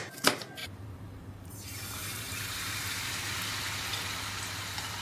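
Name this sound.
knife chopping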